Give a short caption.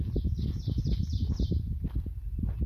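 A hiker's footsteps on a dirt and leaf-litter forest trail, an irregular run of soft low thuds at walking pace.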